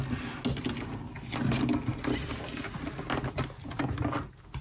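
Handling of a photocard binder: a scattering of soft clicks and taps, with a brief rustle about one and a half seconds in, as binder pages and covers are moved.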